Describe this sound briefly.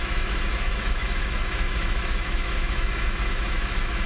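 Car engine idling steadily, heard from inside the parked car's cabin.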